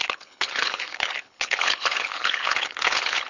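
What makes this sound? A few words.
snail shells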